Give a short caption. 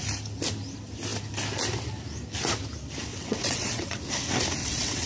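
Hoe chopping into dry grass, leaves and weedy ground.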